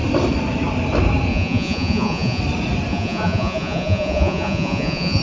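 JR West 323-series electric train standing at the platform with its doors open: a steady high tone over a low rumble from the stopped train, with faint voices of passengers.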